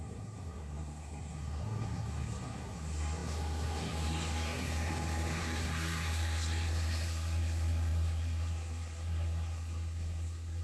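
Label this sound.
vehicle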